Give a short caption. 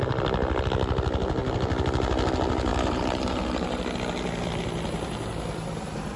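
A pair of helicopters flying low overhead.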